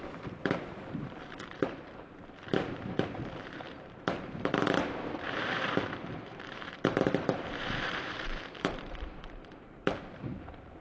New year fireworks
explosion, firework